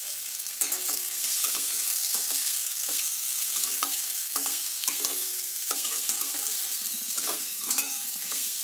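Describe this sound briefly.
Strips of pumpkin frying in oil in a stainless-steel kadai with a steady sizzle.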